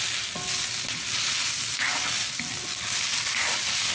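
Vegetables sizzling in a hot cast-iron wok as a wooden spatula stirs them. The spatula scrapes and knocks against the pan, once sharply about a second in.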